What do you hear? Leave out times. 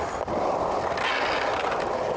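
Skateboard riding in a concrete bowl: Independent trucks grinding the bowl's lip and the wheels rolling and carving over the concrete, with a steady rolling rush and sharp clacks and landings of the board several times.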